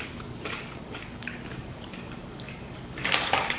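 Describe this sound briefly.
Popcorn being chewed.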